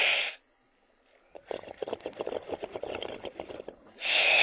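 A diver breathing through a diving regulator underwater: a loud hiss of air at the start and again near the end, with the crackle of exhaled bubbles in between.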